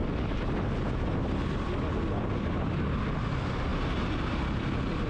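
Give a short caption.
Motorbike on the move: a loud, steady rumble of engine and road noise mixed with wind on the microphone.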